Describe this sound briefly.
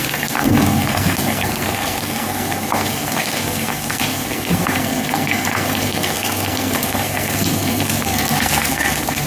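Parboiled chicken pieces frying in hot oil in a pan: a steady sizzle with frequent crackles and pops.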